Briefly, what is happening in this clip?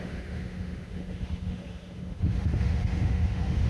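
Sea water washing and lapping.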